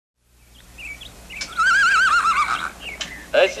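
A horse whinnies once: a single wavering call lasting about a second, after the sound fades in from silence. A man starts speaking near the end.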